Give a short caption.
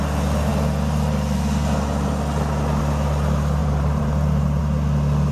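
Case 1840 skid steer's four-cylinder diesel engine running steadily as the loader works and drives.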